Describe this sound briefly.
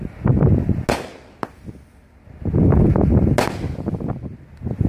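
A 25-shot, 200-gram consumer firework cake (Alien Fireworks' She's Packing Heat) firing shot after shot.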